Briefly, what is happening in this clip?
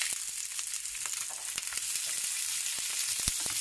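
Chopped red and green bell peppers (capsicum) sizzling as they fry in a pan, with scattered light clicks over the steady hiss.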